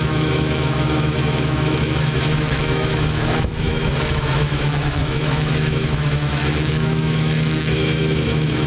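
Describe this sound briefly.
Multirotor drone's electric motors and propellers humming steadily, heard close up from the camera the drone carries.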